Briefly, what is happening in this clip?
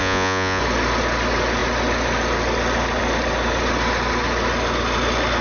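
Crop sprayer's engine idling steadily, a constant low hum with no changes in speed.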